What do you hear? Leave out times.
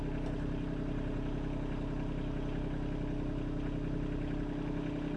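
Kubota LX compact tractor's three-cylinder diesel engine idling steadily right after being started.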